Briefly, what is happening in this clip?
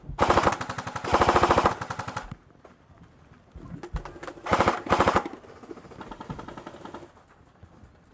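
A&K M249 Para airsoft electric gun firing short full-auto bursts, a rapid, even clatter of the motor and gearbox cycling. There are about eight bursts, with fainter rapid fire from other airsoft guns between them.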